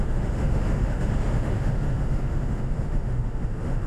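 Inside the cabin of a 2014 Ford Fiesta ST at speed on a track straight: its turbocharged 1.6-litre four-cylinder engine running steadily, under a dense layer of road and wind noise.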